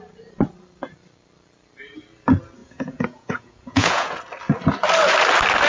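A few scattered knocks and taps, then a crowd starts applauding and cheering about four seconds in, the clapping dense and loud from about five seconds.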